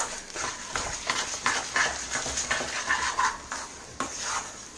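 A spatula stirring roasted chana dal through thick, sticky jaggery syrup in a pan, with irregular scraping and clicking as the coated lentils are pushed around the pan.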